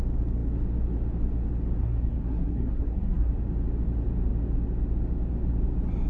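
Steady engine drone and tyre rumble heard inside the cab of an Iveco Daily truck cruising on a highway.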